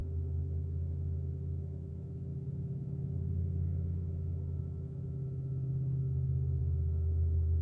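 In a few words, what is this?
hum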